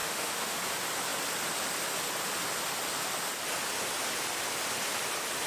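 Small waterfalls on a rocky mountain creek, water pouring over boulders in a steady, even rush.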